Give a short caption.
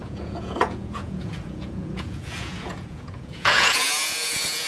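Electric angle grinder with a sanding disc grinding the flat of a steel cleaver blade.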